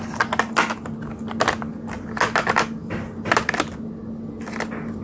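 Clear plastic blister trays and cellophane wrap being handled, crackling and clicking in short clusters of sharp crinkles about once a second. A faint steady hum runs underneath.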